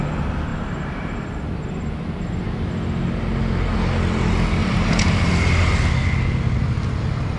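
Road traffic passing, motorcycles among it: a steady rumble of engines and tyres, with a short high-pitched tone about five seconds in.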